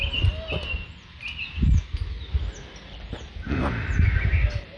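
Small songbirds chirping and singing, short repeated high calls. A low thump about two seconds in, with some low rumble like handling or wind on the microphone.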